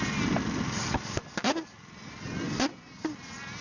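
Control-line model pulse jet engine being started: a rough buzz broken by a quick string of sharp pops about a second in, another pop near the end, then the buzz picks up again as it tries to catch.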